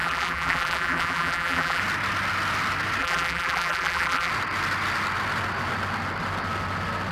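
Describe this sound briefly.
Shantui SD16E crawler bulldozer's diesel engine running steadily and loudly under load as it pushes soil with its blade.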